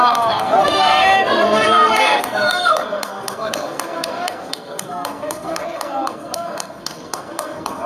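Spectators' voices calling out for about the first three seconds, then sharp hand claps in a steady quick rhythm, about four a second, to the end.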